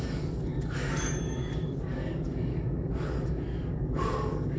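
A man breathing hard in heavy gasps, about one a second, winded from rapid kettlebell snatches. A steady low hum runs underneath.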